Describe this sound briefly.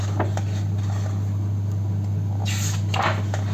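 A steady low hum throughout, with soft paper rustles and clicks as the pages of a large printed art catalogue are handled and turned.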